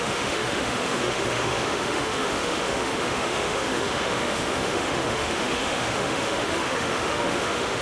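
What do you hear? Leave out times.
Heavy rain falling steadily on wet pavement and standing floodwater, a constant hiss.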